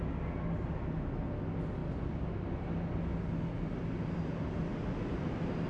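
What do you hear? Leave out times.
Steady low rumble of an underground metro station's concourse, with a few faint steady tones higher up and no clear single event.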